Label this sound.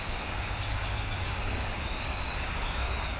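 bald eagle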